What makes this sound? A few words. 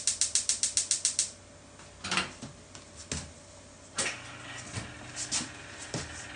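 gas stove igniter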